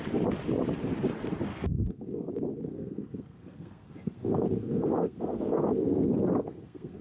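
Wind buffeting the camera microphone, a rough rumbling rush that rises and falls in gusts. It turns duller abruptly about one and a half seconds in and swells again in the second half.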